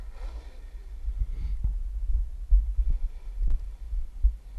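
Low rumble and irregular low thumps of handling noise on the camera microphone as the camera is swung around. A faint electric-motor whine from the RC snowmobile fades out in the first half second.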